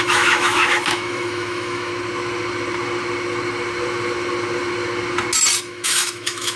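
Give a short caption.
A metal fork whisking eggs in a foam plate.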